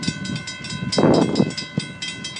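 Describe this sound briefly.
Mechanical railroad crossing bells ringing continuously in rapid, even strokes over a low, varying rumble from the rail line.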